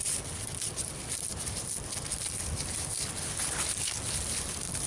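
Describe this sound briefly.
Dry tulip poplar bark being bent and peeled apart by hand, the inner bark tearing away from the outer bark in short, irregular crackles and rips.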